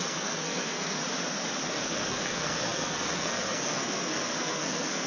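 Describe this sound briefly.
Mountain river rushing over rocky rapids: a steady rush of white water.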